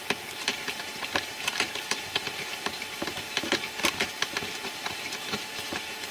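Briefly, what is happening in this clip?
Scattered small clicks and taps from handling a hobby RC car's plastic chassis, its wiring and a small screwdriver.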